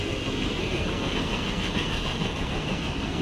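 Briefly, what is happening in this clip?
Mixed freight cars of a Norfolk Southern manifest train rolling past, their steel wheels running steadily over the rails at an even level.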